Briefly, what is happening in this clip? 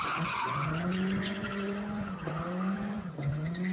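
A car's engine revving hard and its tyres screeching as it drifts sideways through a hairpin, the tyres spinning hard enough to smoke.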